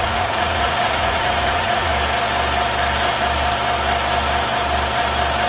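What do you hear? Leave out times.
Film projector running steadily, a mechanical whir with a constant hum and a fast low pulsing from the film drive.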